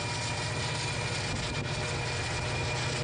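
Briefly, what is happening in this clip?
Steady low engine rumble and road noise, heard from inside a moving car.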